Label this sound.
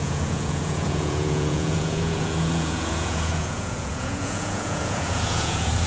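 truck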